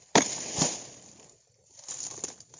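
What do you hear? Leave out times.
Oil palm harvesting chisel on a long pole chopping into the frond stalks at the base of an oil palm.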